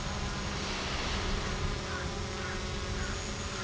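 Small quadcopter drone flying overhead, its propellers giving a steady whine, with wind buffeting the microphone.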